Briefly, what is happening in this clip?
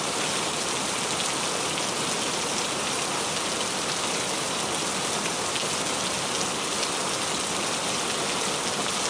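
Steady rain falling, an even hiss of many drops with a few slightly louder drop taps here and there.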